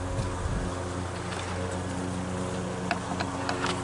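Honey bees humming steadily around a frame lifted out of an open hive. There is a single short click about three seconds in.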